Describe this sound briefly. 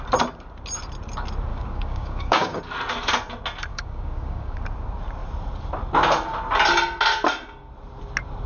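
Tie-down chains and their binders being released and pulled off a trailer deck: irregular clanking and rattling of steel chain and hardware, over a steady low rumble.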